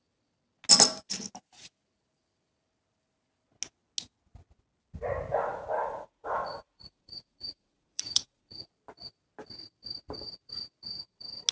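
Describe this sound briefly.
A cricket chirping.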